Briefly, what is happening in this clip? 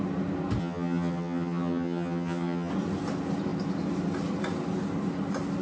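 Wok stir-frying on a commercial gas wok range: a steady low hum from the burners and kitchen extraction, with a metal ladle clanking and scraping against the wok many times over.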